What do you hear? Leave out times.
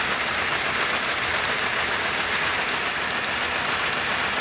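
A vacuum cleaner running steadily, drawing air through a Lego Technic inline-four vacuum engine that runs slowly with its superchargers engaged.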